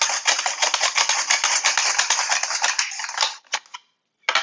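Russet potato being pushed back and forth over a mandoline's fry blade with a hand guard, a fast rattling run of clicks as the strips are cut. It stops briefly about four seconds in, then starts again near the end.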